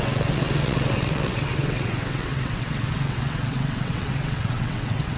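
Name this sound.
vehicle engine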